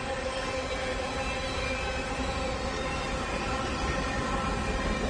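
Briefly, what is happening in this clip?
Canadian Pacific freight train's covered hopper and tank cars rolling past at steady speed: a constant low rumble with a continuous, many-pitched squeal from the wheels on the rails.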